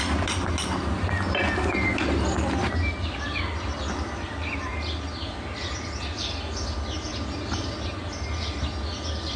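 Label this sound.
clicks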